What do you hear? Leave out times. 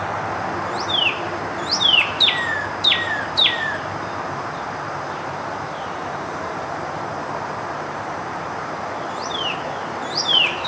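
Northern cardinal singing: two phrases of five or six quick down-slurred whistles each.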